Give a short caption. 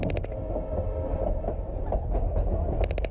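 Durango & Silverton narrow-gauge train rolling along, heard from on board.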